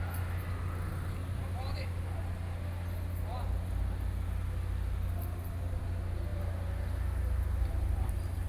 Gangdong Rd., Wanli Dist., New Taipei City - Fishing port